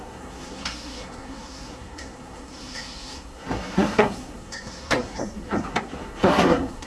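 Wire cooking racks of a Masterbuilt smoker clinking and scraping against the smoker's metal cabinet as they are slid out and back in while meat is loaded. The loudest clatters come about four and six and a half seconds in.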